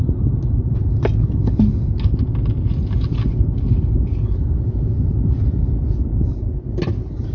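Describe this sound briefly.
Low engine and road rumble heard inside a car's cabin, steady while the car waits in traffic.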